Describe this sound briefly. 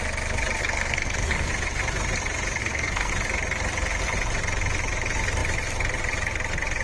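Rebuilt Nissan R2 engine running at a steady idle.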